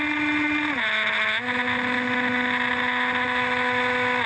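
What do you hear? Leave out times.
Electric motors and propellers of a multirotor drone whining steadily.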